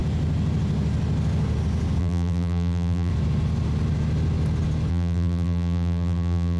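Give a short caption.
JR East KiHa 40 diesel railcar's engine running with a steady low drone, its pitch drifting slightly.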